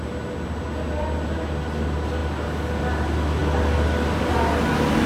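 Indian Railways electric locomotive and its coaches running slowly along a station platform, a steady low rumble that grows louder as the locomotive draws near.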